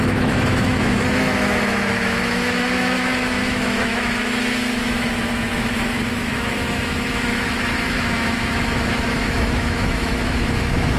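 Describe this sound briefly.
Electric motor and propeller of an FPV aircraft, heard through its onboard camera: a steady hum over a rush of air.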